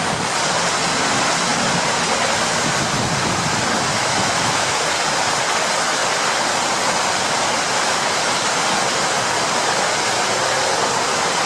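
Steady rush of flowing stream water, an even hiss with no separate events.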